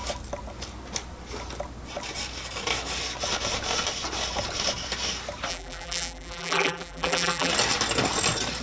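Metal fork scraping and shredding baked spaghetti squash flesh into strands inside the shell, a rapid rasping with small clicks. Louder scrapes come about seven seconds in.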